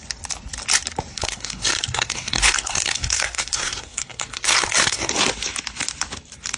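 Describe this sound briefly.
A foil Topps Chrome trading-card pack being ripped open and its wrapper crinkled by hand.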